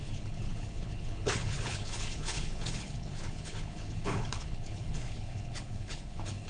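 Kitchen prep handling noise: two sharper knocks about three seconds apart and scattered light clicks over a steady low hum.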